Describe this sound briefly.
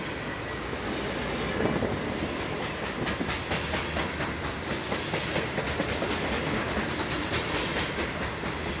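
Coal hopper cars of a freight train rolling past with a steady rumble and regular clicking of wheels over the rail joints.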